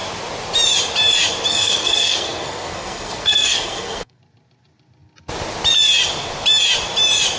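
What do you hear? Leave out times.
Blue jay calling.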